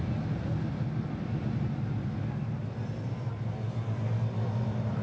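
A pack of speedway saloon cars racing on a dirt oval, their engines blending into a loud, steady low drone.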